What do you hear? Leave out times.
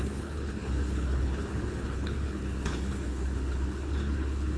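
Liebherr R924 B tracked excavator's diesel engine running steadily as its hydraulic demolition jaw breaks up a concrete building. Scattered cracks and knocks of breaking concrete and falling debris come through it.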